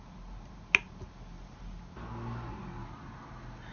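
A single sharp click about a second in as a square resin diamond drill is set down on the canvas with a drill pen.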